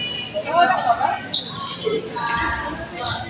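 Players' voices talking indistinctly on an indoor badminton court, with a few short, sharp knocks a little after halfway through.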